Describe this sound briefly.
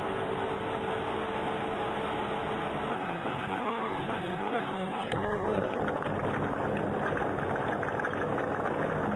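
Brentwood BWS400-1250 single-shaft shredder running, its rotor turning with a steady hum.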